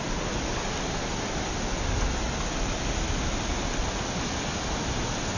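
Steady rush of water pouring through a river dam's gates, an even unbroken noise.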